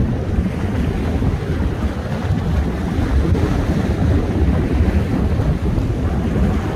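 Sea surf washing against the shore, with wind buffeting the microphone in an uneven low rumble.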